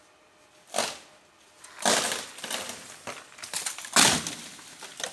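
A large tree branch breaking off and falling: one sharp crack, then a long crash of splitting wood and snapping leafy twigs, and about two seconds later a second, louder crash as the limb comes down through the foliage below.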